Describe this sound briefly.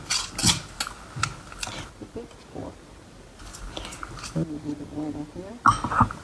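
Spoon scooping and stirring through dry rolled oats in a mixing bowl.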